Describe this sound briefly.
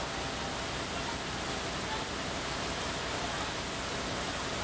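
Steady, loud rushing noise from a large burning house fire being fought with fire hoses.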